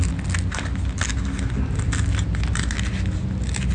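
A small cardboard box being opened and handled by hand: irregular short scratches and rustles of card and packaging.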